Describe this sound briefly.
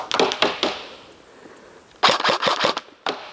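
Airsoft electric rifles firing in short rapid bursts, about four bursts of fast clicking shots with pauses between them.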